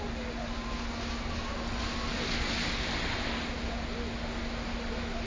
In front of the entrance convenience stores, Sony PCM D50 + Soundman OKM II
信義區, 台北市 (Taipei City), 中華民國